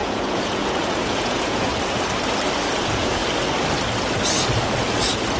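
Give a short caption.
Steady rush of water along a sailing barge's hull.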